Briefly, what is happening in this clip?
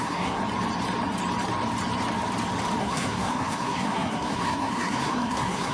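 Automatic cutlery-and-napkin wrapping machine running: a steady mechanical whir with a constant high whine and a low hum, and a few faint ticks.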